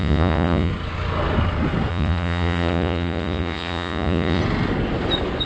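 Hero Xpulse 200 single-cylinder motorcycle engine running while being ridden, with wind buffeting the microphone.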